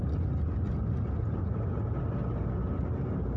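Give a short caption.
A vehicle driving along a rough dirt road, heard from inside the cabin: a steady low engine and tyre rumble.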